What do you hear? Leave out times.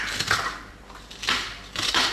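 Kitchen knife finely chopping cabbage on a plastic cutting board.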